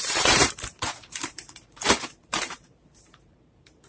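Foil-lined plastic snack bag being pulled open and handled: a long, loud crinkling crackle at the start, then a few short separate crinkles about half a second apart.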